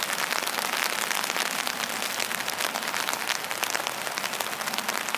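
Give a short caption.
Steady rain, a dense patter of drops hitting the ground.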